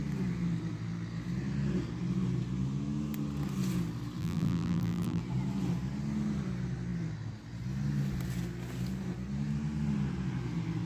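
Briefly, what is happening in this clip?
A motor running steadily.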